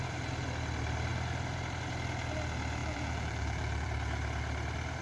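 Diesel tractor engine running at a steady speed with a deep, even hum.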